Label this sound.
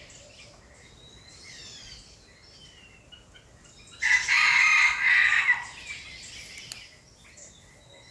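rooster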